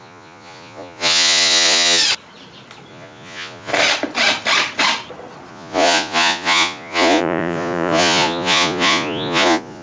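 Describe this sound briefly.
Makita cordless impact driver driving screws into plywood in a series of short spurts, grouped three or four at a time.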